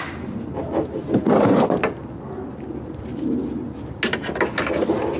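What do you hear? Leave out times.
Irregular clicks, taps and clatter of hands working on a plastic truck grille, handling small screws and an LED wiring harness with its plug connectors.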